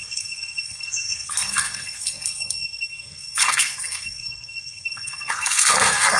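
Water splashing as young long-tailed macaques jump and swim in a pool: three splashes, about one and a half, three and a half and five and a half seconds in, the last the loudest and longest as two of them tussle in the water. A steady high whine of insects runs underneath.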